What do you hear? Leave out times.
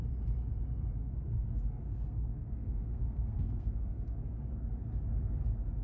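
Steady low rumble of road and engine noise inside a moving car's cabin, with a few faint ticks.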